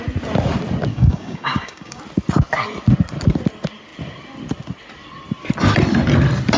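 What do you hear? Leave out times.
Loud chewing close to the microphone.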